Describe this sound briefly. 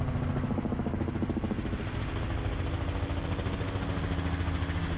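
Helicopter flying low overhead, its rotor making a fast, even beat, mixed with the engine of a motorcycle running among the cyclists.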